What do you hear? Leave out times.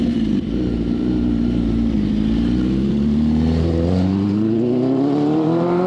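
Sport motorcycle engine running loud.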